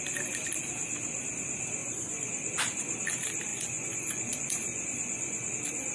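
Steady high-pitched trilling of night insects such as crickets, at two steady pitches, with a few small sharp clicks scattered through, the loudest about four seconds in.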